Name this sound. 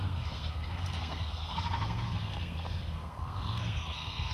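sheep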